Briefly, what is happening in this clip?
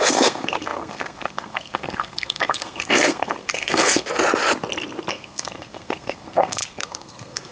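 Close-miked eating of thick, saucy stir-fried rice noodles: slurping, biting and chewing, with irregular smacks and clicks from the mouth.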